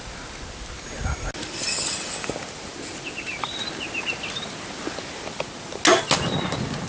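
A bow shot: one sharp crack about six seconds in as the string is released at impala. A second or so later comes a quick clatter of hooves as the impala bolt on dry ground. A few bird chirps come before the shot.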